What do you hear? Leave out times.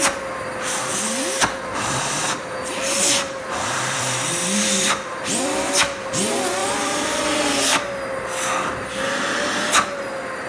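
Electrolux HidroVac A10 wet/dry vacuum running on a swapped-in motor of about 1600 watts by the owner's estimate, a steady high whine. A hand repeatedly seals and lifts off the intake port, giving a dozen or so surges of rushing air with short whistles as air leaks past the palm, a sign of very strong suction.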